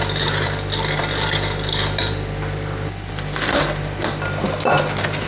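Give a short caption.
A spoon stirring dry popcorn kernels and salt in a glass bowl.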